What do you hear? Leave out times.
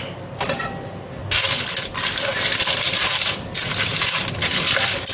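Cooked clams clattering against a stainless steel wok and each other as they are stirred with a spatula.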